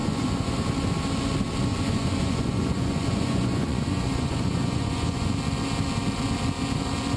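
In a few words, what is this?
drone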